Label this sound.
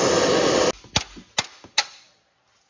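gas torch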